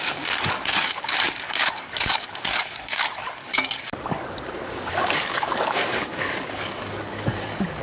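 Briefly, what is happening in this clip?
River gravel and stones scraped and clattering as they are dug out by hand and with a machete blade, in rapid irregular strokes.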